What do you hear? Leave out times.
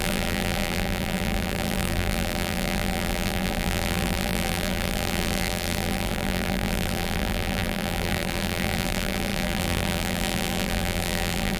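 Wood-turning lathe running steadily, its motor giving a constant low hum.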